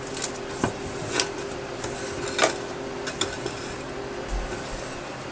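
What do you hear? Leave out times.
Spatula scraping through thick batter in a stainless steel mixing bowl, with irregular clinks and knocks as it strikes the bowl's side and rim while the batter is folded.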